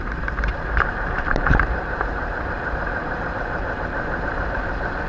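Steady engine and road noise inside the cab of a moving fire engine, with one sharp knock a little under one and a half seconds in.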